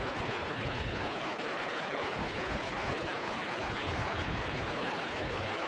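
Steady rushing hiss of whitewater river rapids below a camera hanging on a line, with light wind buffeting its microphone.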